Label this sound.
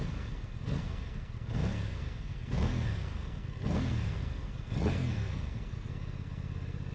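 motorcycle engine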